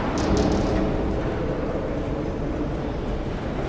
former AEG hall, Muggenhof/Nürnberg
wind blowing plastic and windows at the former AEG factory in Nürnberg